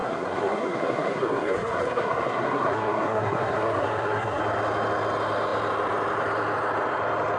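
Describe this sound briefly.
G scale model trains rolling past on garden-railroad track: a steady rolling rumble of metal wheels on rail.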